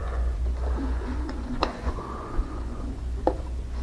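Handling of a Spektrum NX radio transmitter held in both hands, with two sharp clicks, one nearly two seconds in and one about three and a half seconds in, over a steady low hum.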